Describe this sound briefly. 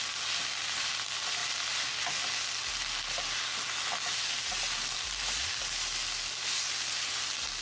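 Sliced bell peppers and onions sizzling steadily in hot oil in a wok on medium-high heat, stirred and tossed with a spatula.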